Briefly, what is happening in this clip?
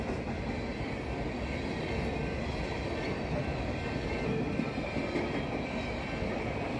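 Steel coal cars of a long freight train rolling past at close range: a steady rumble and clatter of steel wheels on the rails that keeps going throughout.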